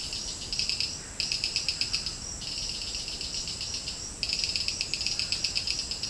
La Chorrera, Amazonas, Colombia - AMBIENTE SELVA
AMBIENTE SELVA CERCA A LA CHORRERA, GRABADORA TASCAM DA-P1 Y MICROFONO PV-88 SHURE. GRABACION REALIZA POR JOSÉ LUIS MANTILLA GÓMEZ.